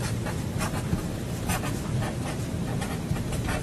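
Felt-tip marker writing on paper: a run of faint, short, irregular strokes.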